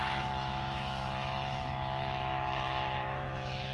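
Off-road vehicle engine running at a steady idle close by. Its pitch sags and it stops right at the end.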